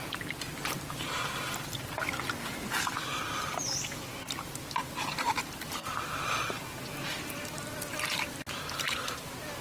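Wooden ladle scooping chicken soup out of a pot and into a coconut-shell bowl: wet slopping of broth and a few sharp knocks of the ladle against the pot and shell, the loudest about halfway through.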